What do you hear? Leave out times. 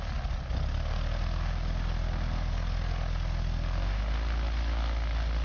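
Fournier RF5 motor glider's Limbach flat-four engine and propeller running just after start-up, a steady idle.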